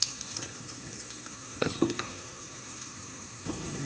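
Thick meat-and-taro curry sliding out of a karahi into a pot of cooked lentils and wheat, with soft squelches and a few light clicks. Near the end a low steady hum comes in.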